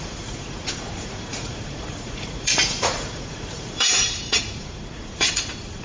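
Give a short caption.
Steel rebar pieces clinking and clanking against each other and the concrete floor as a rebar frame is set down and a rebar leg is fitted into its pipe fitting. Several short metallic knocks.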